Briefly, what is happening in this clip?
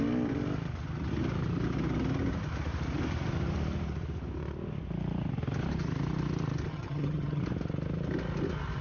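Off-road trail motorcycle engine running and revving, its pitch rising and falling as the throttle opens and closes.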